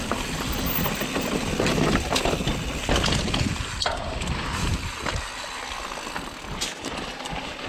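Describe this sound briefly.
Canfield mountain bike ridden over a dirt and gravel trail: tyres crunching and rumbling over the ground, with frequent clicks and knocks as the bike rattles over stones.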